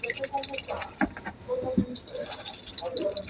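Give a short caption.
Muscovy duck dabbling its bill in a tub of water with chopped kale, making faint, irregular wet clicks and squishes as it scoops up and swallows the leaves.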